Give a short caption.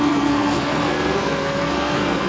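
Mitsubishi Pajero's engine running under load off-road.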